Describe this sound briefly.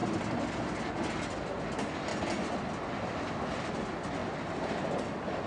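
Freight cars of a manifest train (centerbeam flatcars and tank cars) rolling past at steady speed: a continuous rumble of steel wheels with clickety-clack over the rail joints and a few brief high squeals from the wheels.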